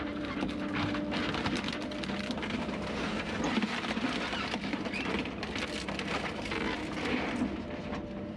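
Hyundai excavator's diesel engine and hydraulics running, heard from inside the cab, with continual cracking, crunching and splintering of broken house framing and boards as the bucket and thumb grab and crush the debris.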